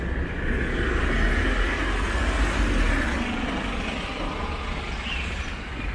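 A van driving past close by on the street, its engine and tyre noise swelling over about two seconds and then fading, over a steady low rumble of city traffic.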